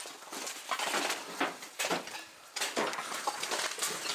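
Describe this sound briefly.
Footsteps crunching and scraping over charred rubble and debris, an irregular run of crunches with no steady rhythm.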